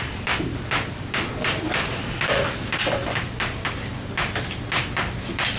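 Chalk strokes on a blackboard as numbers are written: a string of sharp, irregular clicks, a few a second, the loudest about two and a half seconds in.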